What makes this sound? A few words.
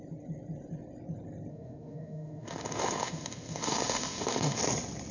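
snack packet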